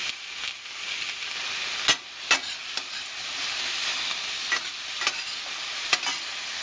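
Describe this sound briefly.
Sliced bell peppers, zucchini and yellow squash frying in a stainless steel skillet, a steady sizzle.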